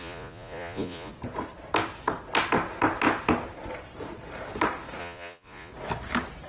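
Hollow plastic knocks and clicks from a PVC pipe being pushed into a hole in a plastic bucket and the bucket being handled: a quick run of about six taps in the middle, one more a second or so later.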